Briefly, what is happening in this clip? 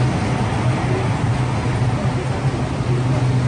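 Express Rakyat train's diesel locomotive running with a steady low hum.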